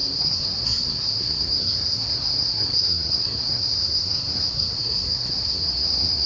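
A faint, steady, high-pitched insect chorus, trilling without a break, with one soft tick about a second in.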